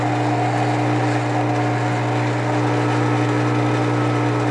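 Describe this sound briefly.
A 1950s Lionel culvert loader accessory running, its motor giving a steady electric buzz as the crane picks up and carries a culvert pipe.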